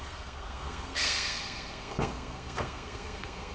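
Rear passenger door of a 2014 Nissan Rogue being opened: a swish a little past a second in, then a sharp latch click about two seconds in and a lighter knock shortly after, over a steady low hum.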